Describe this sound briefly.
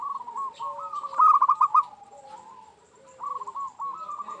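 Zebra dove (perkutut) singing.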